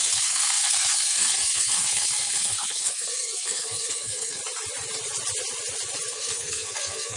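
Diced potatoes sizzling in hot mustard oil in a stainless steel kadai just after being added: a loud, even hiss that slowly dies down as the oil settles.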